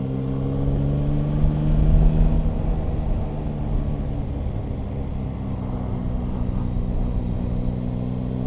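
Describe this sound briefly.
Yamaha Tracer 9 GT's three-cylinder engine running at a steady road speed, with low wind rumble on the microphone.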